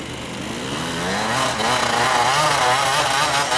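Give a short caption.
Motocross bike engine revving up and down as it rides, the pitch climbing and dropping with the throttle.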